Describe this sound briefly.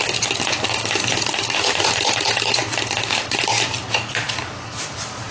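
A fork beating a raw egg in a glass bowl.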